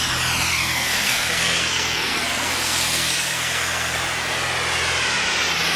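Four model jet turbines (IQ Hammer 140) on a large scale RC Boeing 747-400, whining steadily as it comes in low on landing approach. The pitch of the whine falls gradually as the plane closes in and passes.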